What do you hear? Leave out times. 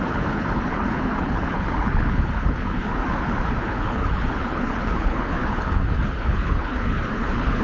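Steady road traffic noise of a busy city street, cars passing with a constant low rumble.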